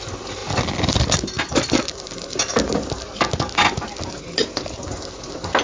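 Handling noises: irregular rustling and light tapping, then a few sharp clicks, typical of a pepper grinder being set back among glass spice jars on a shelf.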